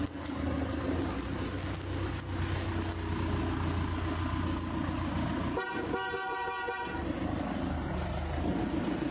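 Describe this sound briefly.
Honda TMX 125's single-cylinder engine running steadily.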